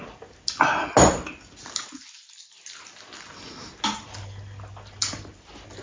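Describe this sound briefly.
Close-up eating sounds of a man eating rice and sardines by hand: chewing and mouth noises, and a sip of hot coffee.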